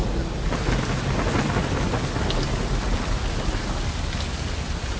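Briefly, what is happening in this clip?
Heavy rain pouring.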